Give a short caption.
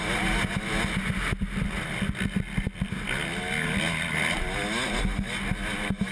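Motocross bike engine running hard at racing speed, its pitch rising and falling as the rider works the throttle and gears, heard through the rider's helmet camera.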